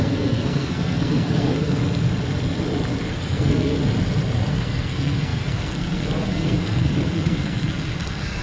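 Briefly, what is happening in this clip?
Wind buffeting the microphone: a steady low rumble that swells and eases in uneven gusts.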